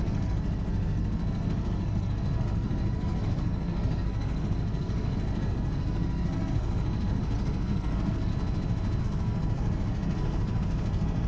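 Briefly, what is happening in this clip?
Helicopter in cruising flight heard from inside the cockpit: a steady drone of engine and rotors with several constant humming tones.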